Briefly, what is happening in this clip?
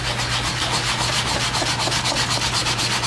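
An inked craft sponge rubbed quickly back and forth over masking tape laid on cardstock: a fast, scratchy rubbing, broken by three short pauses.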